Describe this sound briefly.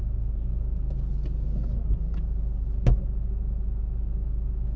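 Steady low rumble inside a parked car's cabin.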